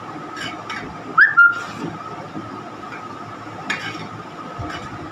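Palette knife spreading cream onto a cake, heard as a few brief soft scrapes over a faint steady high tone. About one and a half seconds in, a short whistle rises and holds briefly; it is the loudest sound.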